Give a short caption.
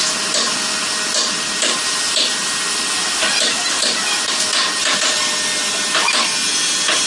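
Sharp wooden knocks and clacks as pine boards are handled and set down on metal pipe clamps. They come in irregular runs.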